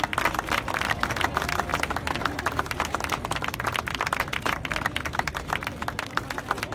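Audience applauding: many hands clapping in a steady, dense patter.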